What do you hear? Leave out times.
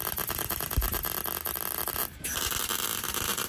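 MIG welder arc crackling steadily while tack-welding the distributor's mechanical advance weights to the reluctor plate, locking out the advance curve.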